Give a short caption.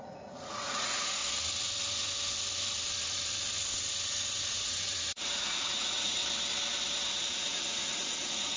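Belt grinder running with a crucible-steel knife blade pressed against the abrasive belt, a steady loud grinding hiss over a constant motor tone as the bevels are ground.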